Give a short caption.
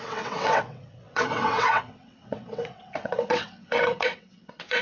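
Metal spoon scraping thick maja blanca (corn pudding) out of a metal pot into a glass baking dish.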